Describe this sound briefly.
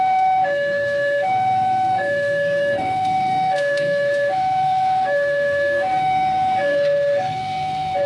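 Railway level-crossing warning alarm sounding from the horn loudspeaker on the crossing signal post.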